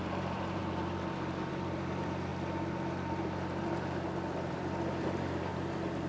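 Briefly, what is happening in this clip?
Motorboat engine running steadily under way, a low even hum.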